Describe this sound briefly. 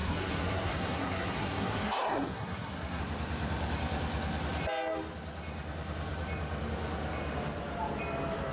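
A Norfolk Southern diesel locomotive hauling a double-stack intermodal freight train, approaching and passing with a loud, steady low engine rumble and the clatter of rail cars.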